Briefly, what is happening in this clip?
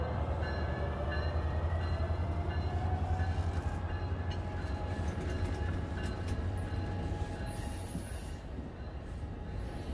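A train passing.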